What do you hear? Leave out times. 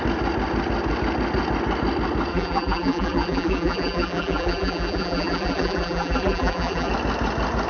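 John Deere two-cylinder tractor engine running steadily with a rapid, even beat, as a Model A belt-drives a 1936 John Deere D to crank it over.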